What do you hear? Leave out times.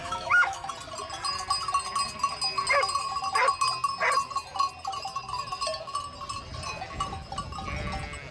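Sheep in a flock bleating again and again, short wavering calls from several animals, over a steady ringing tone.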